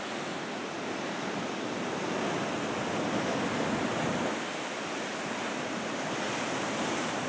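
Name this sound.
ocean surf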